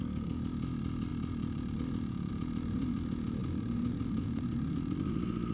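Dirt bike engine running steadily at low revs and idling, heard close up from the bike itself.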